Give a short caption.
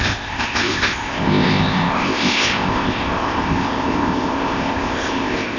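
Passenger coach running along the track, heard from the rear coach: a steady wheel-on-rail rumble with clicks as the wheels cross rail joints.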